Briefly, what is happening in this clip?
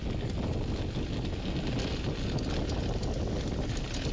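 Wind buffeting the camera microphone over the rattle and crunch of a mountain bike rolling down loose, dusty dirt singletrack.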